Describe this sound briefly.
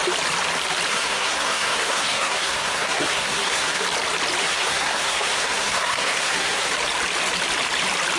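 Small stream flowing over a low stone weir and rocks.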